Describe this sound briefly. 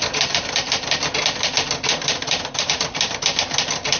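Underwood 378 manual portable typewriter.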